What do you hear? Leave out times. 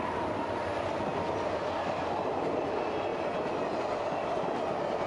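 Diesel locomotive air horn sounding a chord in two long blasts.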